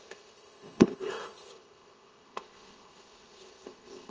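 A single sharp knock about a second in, with a smaller one right after it, from hands handling the plastic cabin-filter housing and trim under the dash; otherwise only faint room tone.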